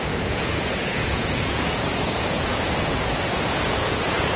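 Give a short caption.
Steady rushing noise of a tall waterfall, water falling continuously.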